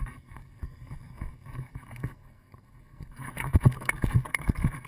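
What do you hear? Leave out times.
Rapid, rhythmic thumping and rattling of a dog-mounted action camera jolting with a Rhodesian ridgeback's running strides, over wind on the microphone and a sport motorcycle's engine.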